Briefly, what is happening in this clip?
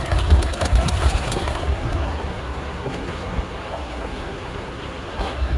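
Shallow creek water flowing steadily over stones.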